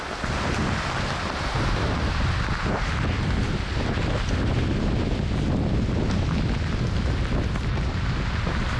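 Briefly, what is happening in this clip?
Rain falling on the surface of a river, a steady hiss.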